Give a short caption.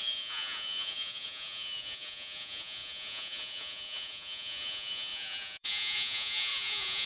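Electric trim router running at high speed and cutting into pine, its high whine dipping and rising in pitch as the bit loads in the wood, broken off abruptly several times.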